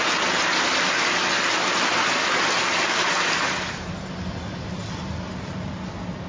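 Pork for bossam boiling hard in a big pot of broth: a dense, steady bubbling hiss. About three and a half seconds in it stops, leaving a quieter low hum.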